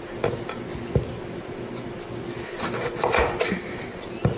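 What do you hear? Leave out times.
Cleaver slicing raw taro into sticks on a wooden butcher block.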